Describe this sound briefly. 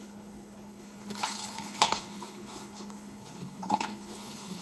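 Light handling clicks and taps of a plastic pour cup and items on a tabletop, a few sharp taps scattered through, over a steady low hum.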